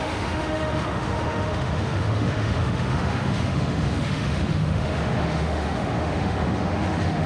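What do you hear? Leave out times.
Tank cars of a freight train rolling past at close range: a steady rumble and clatter of steel wheels on the rails.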